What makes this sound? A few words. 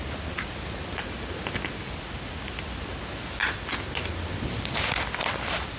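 plastic toy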